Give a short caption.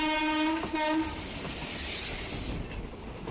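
Indian Railways express trains passing on the tracks, their wheels clattering over the rail joints, with the noise building as a train draws near.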